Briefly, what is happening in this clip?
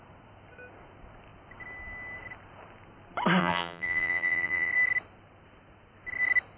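Handheld metal-detecting pinpointer beeping at one steady high pitch as it is probed through loosened soil.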